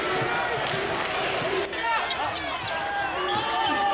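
Court sound from a televised basketball game: a basketball dribbling on the hardwood and sneakers squeaking over a steady murmur of crowd voices in the arena. It starts abruptly, with short high squeaks from about halfway through.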